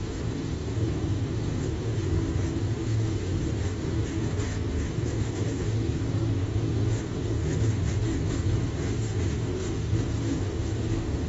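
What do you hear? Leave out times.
Graphite pencil scratching on sketchbook paper in many short, quick shading strokes, faint, over a low steady hum.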